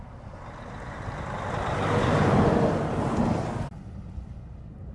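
A vehicle passing close by on the snow-covered interstate: its tyre and engine noise swells for about two seconds, then stops abruptly about four seconds in.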